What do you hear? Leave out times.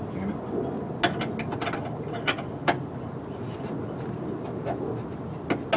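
Scattered sharp metallic clicks and taps at uneven spacing as a hand tool works the window regulator's mounting bolts inside a Honda Odyssey's stripped door.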